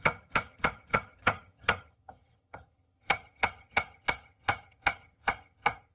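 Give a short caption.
Chef's knife slicing a halved bitter melon into thin crescents on a wooden cutting board.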